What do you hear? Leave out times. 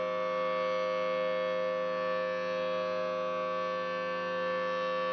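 Federal Signal Thunderbolt 1000T outdoor warning siren sounding its steady alert.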